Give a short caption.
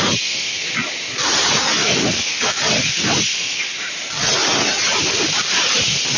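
Pneumatic filling machine letting off compressed air.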